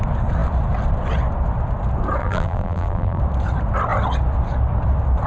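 Two Boston Terriers play-fighting, giving short growls and barks in bursts about a second apart, the loudest a little past the middle.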